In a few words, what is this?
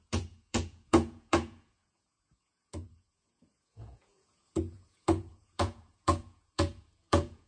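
wood striking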